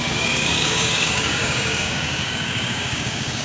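Mixed road traffic passing, with vehicle engines running over a steady low rumble. A high whine slowly drops in pitch through the middle.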